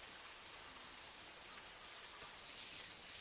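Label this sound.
insect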